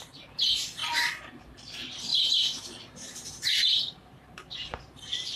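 A bird calling in short chirps, about five of them spaced a second or so apart, the loudest a little after the middle.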